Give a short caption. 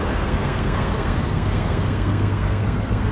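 Steady traffic noise on a busy city street: a continuous low rumble of vehicle engines.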